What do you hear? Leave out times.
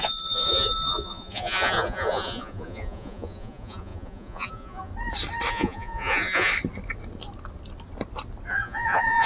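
Close-up eating sounds: chewing, lip-smacking and sharp mouth clicks as rice and buffalo meat curry are eaten by hand.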